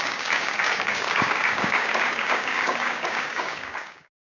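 Audience applauding with dense, sustained clapping that cuts off abruptly about four seconds in.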